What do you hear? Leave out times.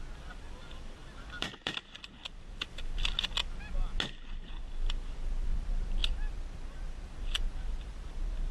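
Flock of Canada geese honking overhead.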